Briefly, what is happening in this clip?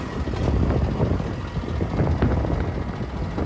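Cummins diesel engine of a Ford F-750 medium-duty truck idling steadily, with a faint steady high whine on top.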